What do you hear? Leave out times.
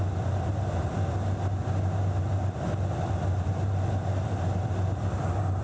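Steady drone inside a KC-135 Stratotanker's boom operator compartment in flight: engine and airflow noise with a low hum and a held mid tone.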